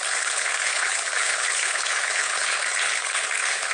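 Audience applauding: dense, steady clapping from many people, easing off near the end.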